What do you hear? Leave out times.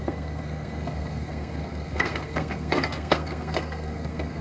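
Kubota KX71-3 mini excavator's diesel engine running steadily under the hydraulic work of the boom and bucket, with a few sharp metallic knocks scattered through.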